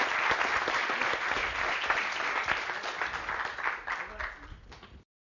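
Audience applauding, dense clapping that fades over its last second or so before the recording cuts off abruptly about five seconds in.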